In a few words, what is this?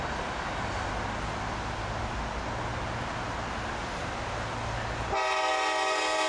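train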